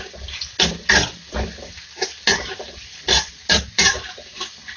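Spatula knocking and scraping against a metal kadai as sliced onions are stirred in hot oil: sharp, irregular strokes, about two a second.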